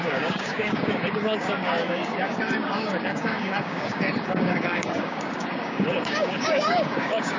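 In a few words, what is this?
voices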